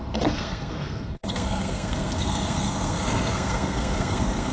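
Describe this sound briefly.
Steady outdoor background noise with a faint, even low hum like a distant engine.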